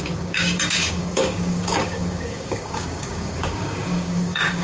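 Utensils clinking and scraping against a stainless steel pressure cooker pot as cooked sago is tipped into boiling milk and stirred in with a spatula: a few sharp clinks in the first two seconds and the loudest pair near the end.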